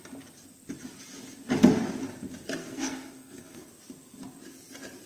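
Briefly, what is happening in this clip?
Handling noise as decorative panel pieces are pushed and fitted into a wood-edged box on a workbench: light knocks and rubbing.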